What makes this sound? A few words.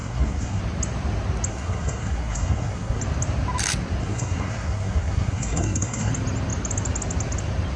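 bird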